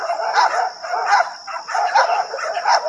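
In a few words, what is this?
dog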